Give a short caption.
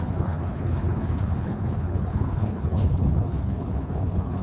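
Inside the cabin of a car cruising at highway speed, about 110 km/h in sixth gear: a steady low rumble of road and engine noise.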